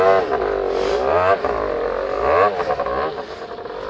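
Trail motorcycle engine revved up and down in quick bursts several times as the bike is worked through deep mud, then easing back to a lower, steadier run near the end.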